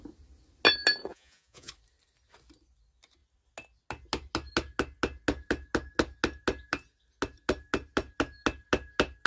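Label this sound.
metal tapping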